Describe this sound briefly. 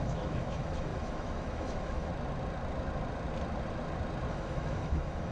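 Steady flight-deck noise of a Boeing 737-800 taxiing, its CFM56 engines running at low power.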